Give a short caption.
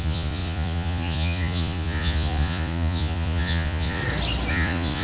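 Low rumble of road traffic that swells a couple of times.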